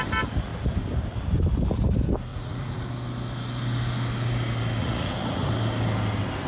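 Ford Endeavour SUV's engine running at a steady low hum as it drives over soft sand, from about two and a half seconds in. Before that there is irregular gusty rumbling, with a few short high beeps at the very start.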